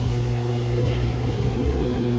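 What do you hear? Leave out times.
A steady low hum with a few higher constant tones over it, unchanging throughout, like a motor or electrical equipment running.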